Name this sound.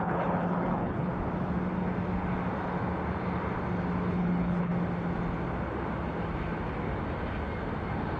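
jet airliner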